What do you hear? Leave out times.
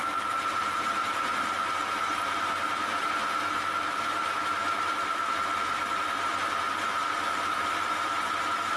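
Metal lathe running at a steady speed, its chuck spinning a copper tube held on a mandrel, with a steady high whine over the even running noise.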